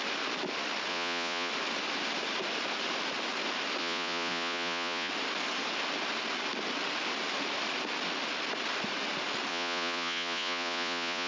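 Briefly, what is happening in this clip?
A steady rushing hiss with no change in level, with a few faint clicks and taps from the plastic heater box being handled.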